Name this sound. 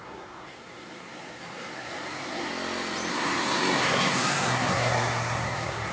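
motorcycle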